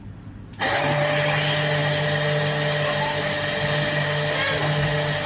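Hand-held stick blender running in a glass jug of milky smoothie mixture. The motor is off at the start, switches back on just under a second in, then runs steadily.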